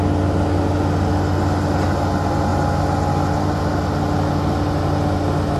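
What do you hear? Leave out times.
A Takeuchi TL8 compact track loader's diesel engine running at a steady speed.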